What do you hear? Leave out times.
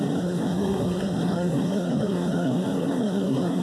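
Steady low electrical hum, two even tones under a faint hiss, unchanging throughout; the spoon and bowl make no distinct sounds.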